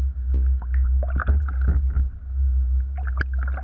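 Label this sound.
kayak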